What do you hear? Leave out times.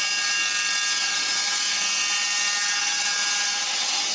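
Table saw running and ripping a thin shave off an oak leg blank, a steady motor whine under the cutting noise.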